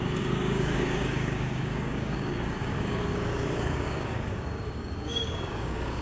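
A motor vehicle's engine running with a steady low hum.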